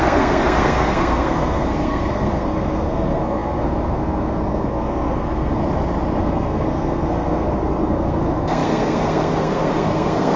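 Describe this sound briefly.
Cars and trucks, among them a pickup with a snowplow blade, driving slowly along a slushy, snow-covered street: engines running and tyres hissing through slush.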